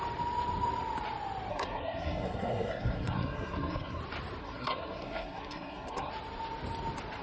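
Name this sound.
tennis ball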